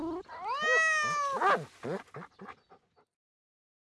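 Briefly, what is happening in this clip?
Cats meowing: a few short meows.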